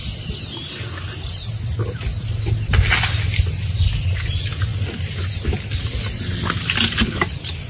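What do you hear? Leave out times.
Elephants browsing on acacia: scattered sharp cracks of twigs snapping and leaves rustling as trunks pull at the branches, over a low continuous rumble.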